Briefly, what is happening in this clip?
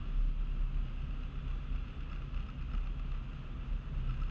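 Single-engine propeller airplane heard from inside the cockpit: engine and propeller running at low power with a steady low rumble, plus airflow and wheel rumble as it lands and rolls out on the runway.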